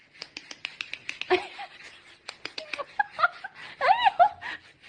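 Rapid sharp clicks, like a kitten's claws on a hard floor, with short high-pitched vocal sounds in the middle, the loudest about four seconds in.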